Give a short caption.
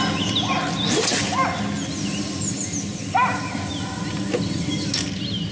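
A long feeder rod cast with a loaded bait feeder.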